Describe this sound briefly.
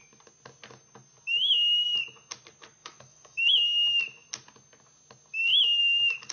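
Hand-cranked mechanical singing bird automaton.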